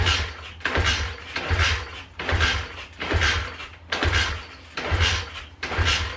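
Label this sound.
motorcycle kickstart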